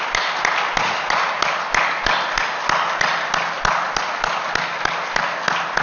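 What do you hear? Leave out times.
Audience applauding, starting suddenly.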